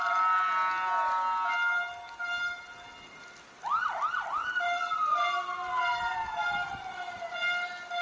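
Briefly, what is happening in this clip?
Police vehicle siren.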